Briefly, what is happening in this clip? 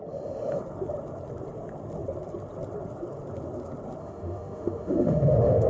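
A scuba diver breathing through a regulator underwater.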